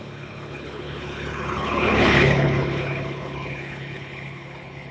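A motor vehicle passing by on the road: its engine and tyre noise grow louder to a peak a little over two seconds in, then fade away.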